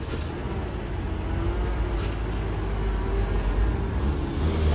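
Heavy truck's diesel engine running as the truck reverses downhill, getting louder near the end. Two short sharp hisses of air from its air brakes come about a third of a second in and about two seconds in.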